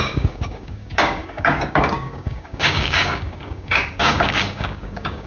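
Irregular sharp metallic clicks and knocks, about ten in all, as a ratchet and socket work the motorcycle's triple-clamp bolts and the loosened socket and bolts are handled.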